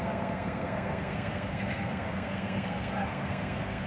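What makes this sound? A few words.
goose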